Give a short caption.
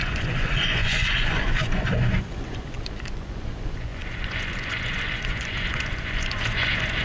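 Snowboard sliding over packed snow.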